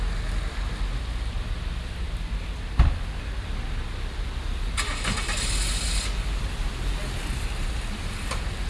Löhrrondell, square, Koblenz, Deutschland - Löhrrondell 4
Binaural recording of the square. Fourth of several recordings to describe the square acoustically. Voices, rain, cars, honking, people shouting goodby (bis Montag), the recording is made on a friday.
Koblenz, Germany